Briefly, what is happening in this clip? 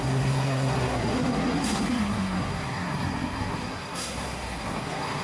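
Scania K410 coach's six-cylinder diesel engine pulling away and growing louder.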